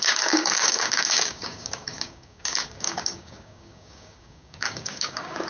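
Crinkling plastic wrapper of a mini packet of M&M's being handled and torn open: a dense run of rapid crackles for the first second and a half, then scattered small clicks and rustles with a quiet gap.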